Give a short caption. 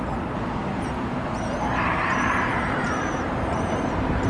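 Steady urban traffic rumble, with thin, high chirps repeating faintly through it: the soft calls of common kestrel nestlings.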